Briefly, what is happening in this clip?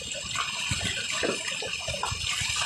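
Stream water rushing over rocks, a steady hiss, with scattered knocks and scuffs from footsteps on wet stones and the phone being handled.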